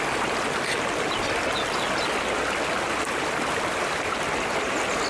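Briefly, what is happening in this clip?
Shallow mountain stream running over flat rock ledges: a steady babble and trickle of water.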